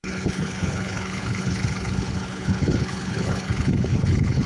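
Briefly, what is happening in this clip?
Outdoor ambience from a phone recording: irregular low gusts of wind buffeting the microphone over a steady low hum.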